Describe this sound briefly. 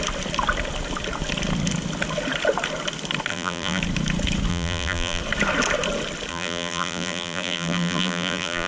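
Muffled underwater sound of water moving around a camera carried by a swimming snorkeler.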